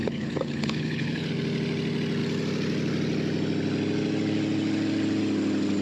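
Pickup truck's 6.5-litre engine running with no exhaust system fitted, sounding rough, getting slowly louder as the truck drives closer.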